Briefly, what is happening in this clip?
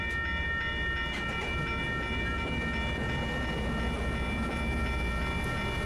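MBTA commuter train passing close by at a grade crossing: bilevel coaches rumbling and clacking over the rails while the crossing's warning bell rings steadily.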